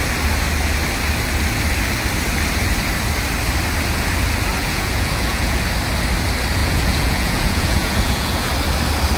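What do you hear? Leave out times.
Steady city road traffic noise, a continuous low rumble of passing cars and buses.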